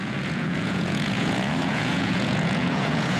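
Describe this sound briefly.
A pack of motocross bikes racing on a dirt track, several engines revving and running together with their pitch rising and falling as riders accelerate and shift.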